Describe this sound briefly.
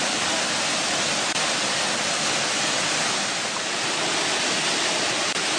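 Waterfall cascades falling into a pool: a steady rushing hiss of falling water.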